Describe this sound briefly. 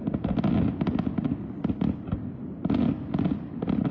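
Aerial fireworks display.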